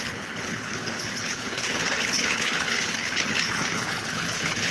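Two battery-powered Thomas & Friends TrackMaster toy engines running on plastic track: a steady whir of small electric motors and gears, with the wheels rattling and clicking over the track. It grows slightly louder about two seconds in.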